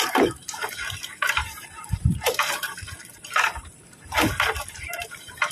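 Water splashing and sloshing in short, irregular bursts, about one a second.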